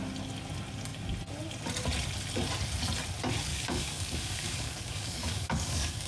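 Cubed potatoes frying softly in oil in a nonstick pan, stirred with a wooden spatula. From about two seconds in, the spatula scrapes and taps against the pan several times over the sizzle.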